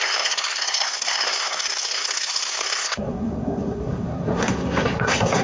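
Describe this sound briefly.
Irwin handsaw cutting rapidly through a wooden block glued into a mis-cut mortise, sawing it off flush with the beam, in fast rasping strokes.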